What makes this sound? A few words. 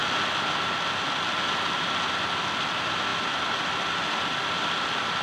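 background hiss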